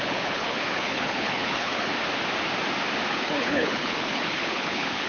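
Steady roar of ocean surf breaking on a sandy beach, with a short faint voice about three seconds in.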